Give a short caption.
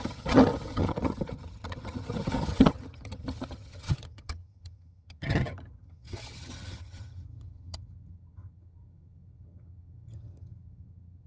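Plastic bags crinkling and rustling as food is handled in a small cooler, in long stretches with sharp crackles.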